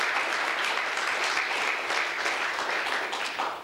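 Audience applauding, the clapping dying away quickly near the end.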